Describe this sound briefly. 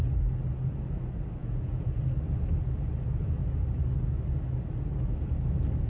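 Car driving on a rain-wet road, heard from inside the cabin.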